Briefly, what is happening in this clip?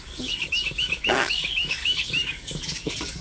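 Small birds chirping.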